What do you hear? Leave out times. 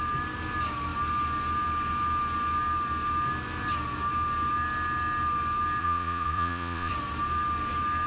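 Truck-mounted concrete boom pump running steadily under load: a diesel engine's fast low pulsing under a steady hydraulic whine.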